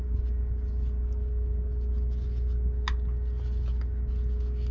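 Small plastic clicks and handling noises as the wiring harness connector and its retaining clip are pressed home on a transfer case shift motor. Two sharper clicks come, one past the middle and one near the end, over a steady low hum.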